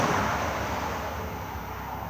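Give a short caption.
Small hatchback car's engine revving as it pulls away.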